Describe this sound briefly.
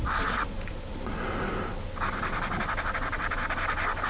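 Felt-tip marker scratching on paper as coins are drawn and filled in with quick back-and-forth strokes. The strokes come in several spells with short pauses between them.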